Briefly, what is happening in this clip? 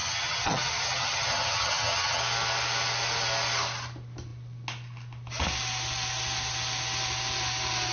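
Cordless drill-driver driving in the screws of a power brush's bottom plate.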